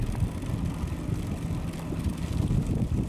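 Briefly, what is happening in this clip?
Steady wind and road noise from riding a bicycle with the microphone exposed, with a low engine hum of nearby traffic under it.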